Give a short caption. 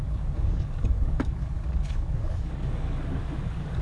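Steady low rumble of wind on the microphone, with scattered knocks and clicks as a stone crab trap is hauled up by its line and handled on a small boat's deck.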